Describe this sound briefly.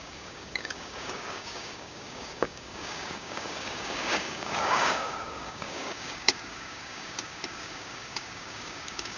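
Close-up sounds of hands at work on a log cabin: a rustle early on.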